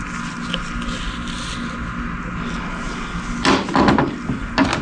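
A few sharp clicks and knocks about three seconds in, as a small engine part (a carburetor intake plate and gasket) is handled and turned over in gloved hands, over a steady background hum.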